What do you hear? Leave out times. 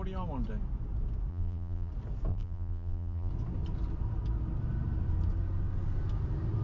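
Car cabin noise while driving: a steady low rumble of engine and tyres on the road.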